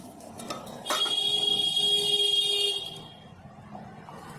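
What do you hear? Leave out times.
Vehicle horns sounding in street traffic.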